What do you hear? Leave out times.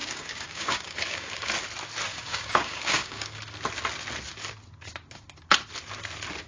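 Thin plastic bags crinkling and rustling as bagged small parts are handled.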